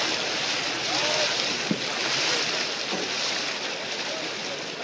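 Steady rush of river water and wind buffeting the microphone, heard from out on the water.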